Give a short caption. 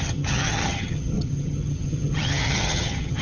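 Electric fillet knife running with a steady low motor hum as it cuts into an alligator gar. About eight short stretches of harsh rasping come and go over the hum as the blades work.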